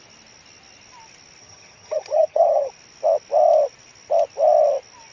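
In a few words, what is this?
dove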